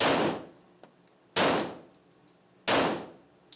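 Three shots from an FXH-45 Moxie .45 ACP pistol, fired about a second and a half apart, each with a short echo.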